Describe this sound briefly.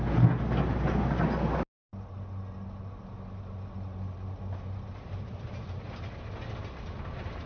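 Heavy diesel engines of 18-ton dump trucks running while rock loads are tipped, stones clattering and sliding off the beds in many short knocks. A deep rumble swells.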